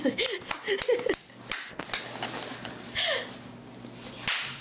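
Rough-and-tumble horseplay: short bursts of giggling over scuffling and handling noise, a falling squeal about three seconds in, and a sharp slap-like crack near the end.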